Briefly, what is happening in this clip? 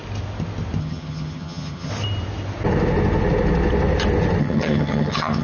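Homemade metal lathe running with a steady high whine and a low hum, its turning tool cutting a spinning metal bar.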